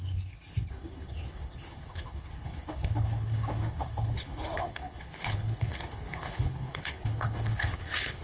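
Scattered sharp clicks and taps of metal parts on an opened angle grinder being handled, over a low hum that comes and goes.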